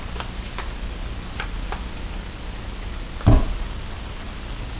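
A few faint, scattered ticks in the first two seconds, then one sharp knock about three and a half seconds in, over a low steady hum.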